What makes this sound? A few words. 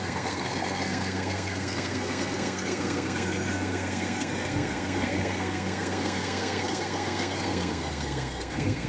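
combine harvester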